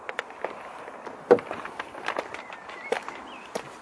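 A few footsteps and light knocks on tarmac at an uneven pace, over faint steady outdoor background noise.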